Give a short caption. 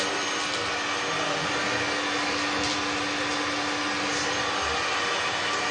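Small electric blower motor running steadily.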